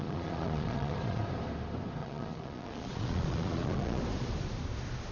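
Bulk iron ore pouring out of a crane's grab bucket: a steady rushing noise that turns brighter and a little louder about two and a half seconds in.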